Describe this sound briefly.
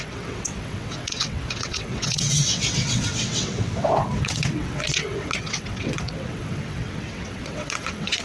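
Cockatiel grinding its beak: faint, irregular clicking and crunching throughout.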